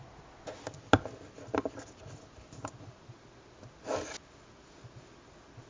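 Close handling of small plastic cosmetic tubes: a few light clicks and taps, then a short scraping rub about three and a half seconds in as a lip tint's applicator wand is drawn out of its tube.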